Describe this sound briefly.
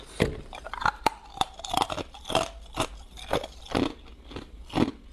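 Ice being bitten and chewed.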